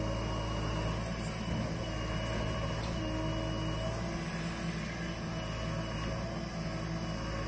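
JCB 3DX backhoe loader's diesel engine running steadily as the backhoe arm works, dumping soil into a tipper truck and swinging back to dig.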